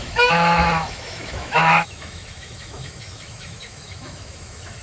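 Two short farm animal calls, one about half a second in and one near 2 s, each a steady pitched cry. After that the sound cuts to a faint, even outdoor background with faint ticks.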